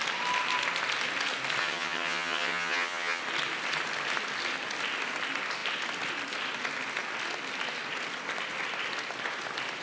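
Audience and models applauding, many hands clapping steadily.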